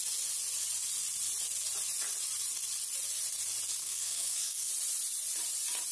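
Chopped onions sizzling steadily in hot oil and ghee in an aluminium pot as they are stirred with a steel ladle, with a few light scrapes of the ladle.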